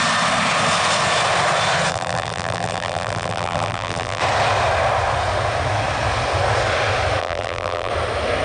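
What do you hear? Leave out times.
Boeing 737-700's CFM56 jet engines at takeoff thrust.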